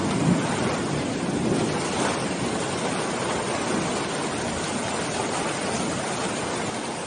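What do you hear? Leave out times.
Steady heavy rain falling on leafy trees.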